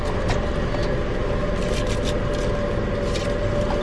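A Mazda car's engine idling, heard from inside the cabin as a steady low rumble with a faint steady hum, with a few light clicks and rustles.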